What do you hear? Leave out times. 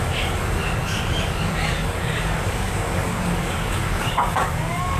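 Chicken clucking softly in short scattered calls.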